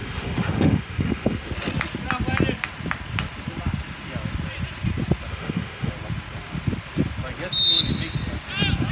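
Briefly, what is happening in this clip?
Gusty low rumble of wind on the microphone.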